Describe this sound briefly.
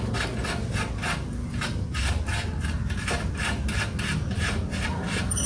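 A bolt being screwed by hand into the bottom of a motorcycle's front fork leg.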